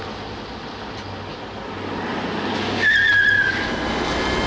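A Toyota Innova driving in slowly, its running and tyre noise easing and then building again, with a high squeal about three seconds in that slides slightly down and lasts about a second.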